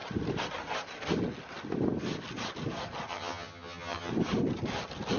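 Plastic scraper scraping crusted snow and ice off a car's side window in repeated coarse strokes, roughly one a second.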